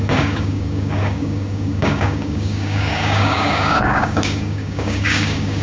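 A titanium camping pot is set down with a clack on a metal tabletop, followed by a smaller knock, over a steady low hum. About two and a half seconds in, a long-reach gas lighter hisses as its flame lights the alcohol stove, ending in a sharp click, with a lighter click just after.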